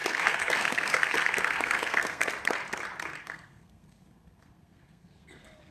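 Audience applauding, then dying away about three and a half seconds in to a quiet hall with a few stray claps and a short sound near the end.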